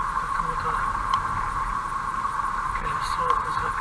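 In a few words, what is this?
car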